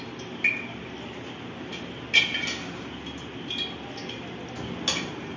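A steel ladle clinking lightly a few times against a steel bowl and an iron kadhai as excess frying oil is taken out, the loudest clink about two seconds in, over a steady low hiss.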